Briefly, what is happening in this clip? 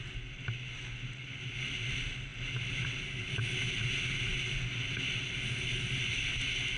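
Skis sliding and scraping on groomed snow under the rush of wind on the microphone during a fast downhill ski run, growing louder as speed builds.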